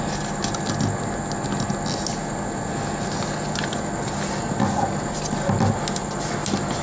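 A4 paper being folded and creased by hand on a tabletop: soft rustles and light taps of fingers pressing the folds, the loudest knocks about two-thirds of the way through, over a steady background hiss.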